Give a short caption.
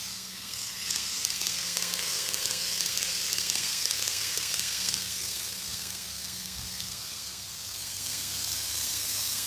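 N-gauge model train, a ten-car Tokyu 5050 series 4000 subseries set, running on its track: a steady high hissing whir of wheels on the rails and the motor, with a low hum beneath. It grows louder several times as the cars pass close by and fades in between.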